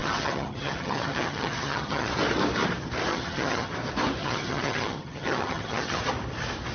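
Two karateka running through a chain of kicks: a string of short, sharp sounds a little over once a second, the snap and swish of cotton gi, bare feet on foam mats and forceful exhalations with the kicks.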